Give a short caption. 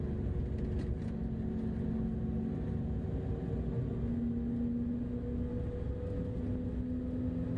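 Mining haul truck's diesel engine running under way, heard from inside the cab.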